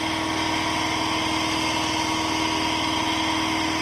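Electric motor spinning a wooden disc of magnets past a copper tube coil, running with a steady hum. It is working hard against the eddy-current drag, drawing around 700 watts and heating up.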